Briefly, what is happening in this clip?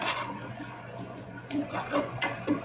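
Scattered light clicks and taps, about a dozen at uneven intervals.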